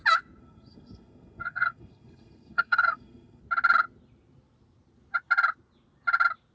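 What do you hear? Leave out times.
Aluminum-over-slate turkey pot call, soft calling: hen turkey yelps scratched out by hand to draw in gobblers. A few single notes.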